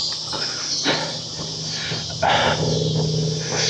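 Steady high-pitched chorus of insects outdoors at dusk. A low vocal sound from the man begins about two and a half seconds in and lasts to near the end.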